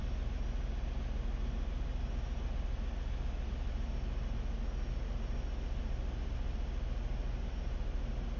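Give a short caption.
2016 Ford Explorer engine idling steadily.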